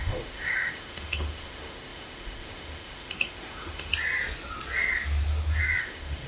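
Computer mouse clicking, mostly in quick double clicks, over a low hum. Twice, a bird calls three short notes in a row in the background.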